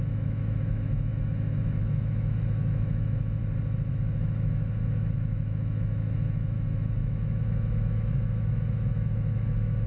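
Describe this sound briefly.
Tow boat's engine running at a steady cruising speed, a low drone that holds one pitch throughout, with water rushing in the churning wake behind the stern.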